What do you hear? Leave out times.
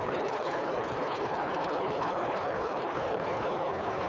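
Steady loud rush of jet engine and runway noise heard inside the cockpit of a Cessna Citation business jet during the landing roll.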